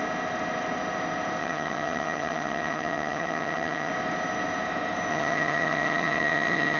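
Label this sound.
helicopter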